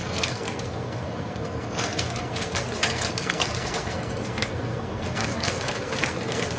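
Seasoning shaken out of a small plastic bag over a pot: a quick, irregular rattling and crinkling over a steady low hum.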